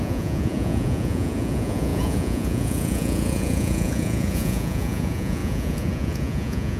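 Steady low rumble of outdoor background noise, with a few faint ticks.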